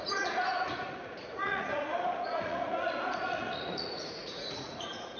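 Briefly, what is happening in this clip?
Live high school basketball game echoing in a gym: shouting voices from players and the crowd, with a basketball being dribbled on the hardwood court and high sneaker squeaks.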